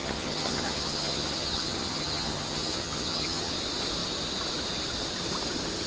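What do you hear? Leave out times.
Shallow water trickling in a narrow irrigation ditch while a San'in Shiba dog stands and moves about in it, with small scattered clicks and splashes.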